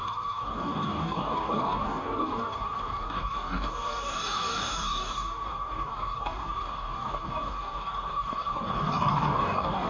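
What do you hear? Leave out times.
Scuba diver breathing through a regulator underwater.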